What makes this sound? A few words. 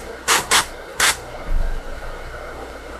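airbrush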